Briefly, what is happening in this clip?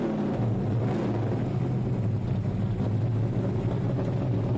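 A loud engine running with a steady low note.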